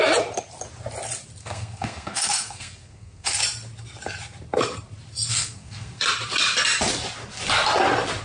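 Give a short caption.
Plastic sequins and confetti shaken out of small plastic containers onto slime in a glass dish: irregular rattling and clattering in short bursts, with quieter gaps between them.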